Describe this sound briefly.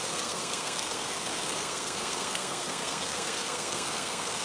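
Steady rain falling, an even continuous wash with no breaks or changes.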